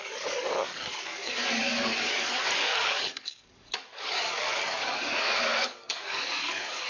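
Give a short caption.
Fingerboard wheels rolling and grinding along a bench in long stretches, broken several times by sharp clacks as the board pops and lands.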